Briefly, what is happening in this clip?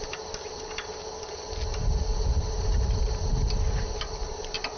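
A steady hum throughout, with low gusts of wind on the microphone swelling now and then and faint distant voices.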